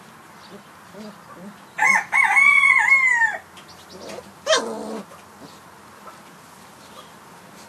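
A rooster crowing once, a call of about a second and a half made of several rising-and-falling notes, followed about a second later by a short falling squawk.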